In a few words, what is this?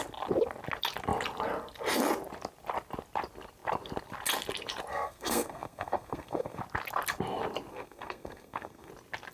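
eating noodles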